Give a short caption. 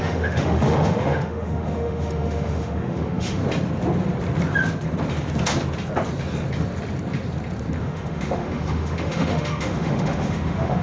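MAZ 105.065 articulated city bus on the move, heard from inside the cabin: a steady low drone of engine and drivetrain, with frequent knocks and rattles from the body and short high squeaks.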